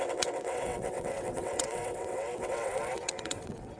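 A vehicle engine running steadily, its pitch wavering about three seconds in before it fades. A couple of sharp knocks sound over it.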